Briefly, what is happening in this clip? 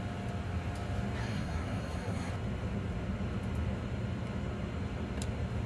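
Steady low mechanical hum of background machinery or ventilation, with a few faint, brief metallic clicks as a small cotter pin is worked into the neutral safety switch linkage by hand.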